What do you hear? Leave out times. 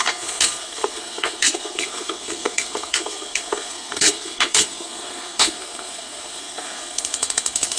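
Metal spoons clinking, tapping and scraping against a stainless steel mixing bowl as cornstarch is spooned onto chicken pieces and mixed in. The clinks are sharp and irregular, a few of them loud, over a steady background hum.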